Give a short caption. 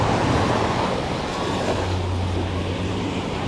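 Small waves washing up onto a sandy beach.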